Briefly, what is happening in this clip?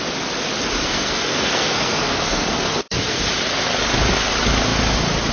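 Steady rushing hiss of heavy rain and floodwater.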